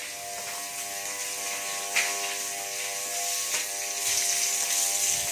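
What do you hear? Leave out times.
A steady electrical buzz with several fixed tones.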